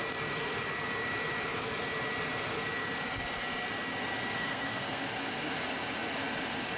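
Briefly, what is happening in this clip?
Steady, loud rushing machine noise with a thin, high whine held through it.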